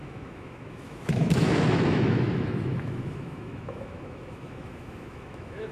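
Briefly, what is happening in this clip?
Heavy thuds of a body slamming onto a wrestling mat as an aikido partner is thrown and takes breakfalls, about eight impacts that echo around a large gym.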